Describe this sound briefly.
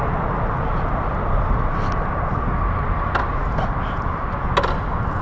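Aprilia Tuono V4 1100's V4 engine idling and running at low speed, a steady low rumble.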